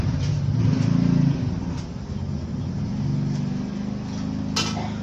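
A 50-year-old letterpress platen press running, with a steady mechanical hum and light knocks about once a second. One sharp clack comes near the end.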